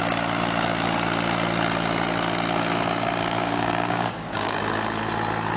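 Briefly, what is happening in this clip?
Diesel engine of a Fendt compact tractor running hard under load while pulling a weight-transfer sled. Its steady note sinks slowly.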